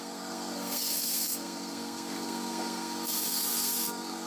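Compressed-air paint spray gun hissing in two short bursts about two seconds apart as it sprays paint dots through a hand-held stencil, over a steady machine hum.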